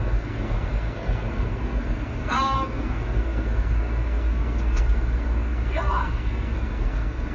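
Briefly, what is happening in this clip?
Steady low road and engine rumble inside a moving SUV's cabin at highway speed.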